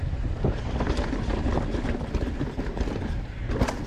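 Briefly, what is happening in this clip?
Downhill mountain bike ridden fast down a rough trail: steady wind rush on the microphone, tyres rolling over dirt and rock, and scattered sharp clatters from the bike over the rough ground.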